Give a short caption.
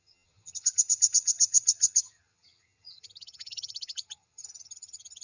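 Scarlet-headed flowerpecker (kemade) calling in breeding excitement.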